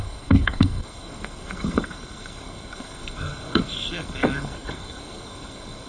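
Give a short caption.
Kayak paddle dipping into calm lake water in slow, regular strokes, with soft splashes and drips.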